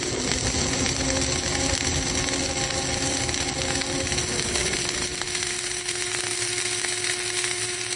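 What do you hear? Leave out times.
Flux-cored arc welding of a pipe-to-plate fillet joint.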